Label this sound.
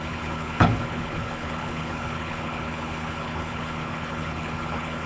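box set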